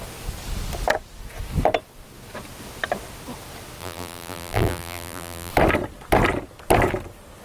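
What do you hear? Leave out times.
About ten irregular knocks and bangs on wood as a seized old hinge is struck against the wooden worktable to break it loose without a hammer.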